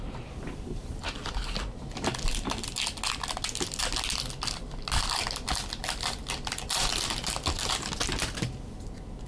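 Foil wrapper of a trading-card pack being crinkled and torn open by hand: a run of irregular crinkles and rips, the loudest tears about four and a half and six and a half seconds in, stopping about eight and a half seconds in.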